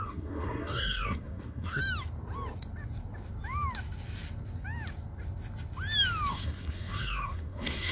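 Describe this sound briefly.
A very young kitten mewing: about ten short, high-pitched cries that rise and fall, in protest at being held for a claw trim.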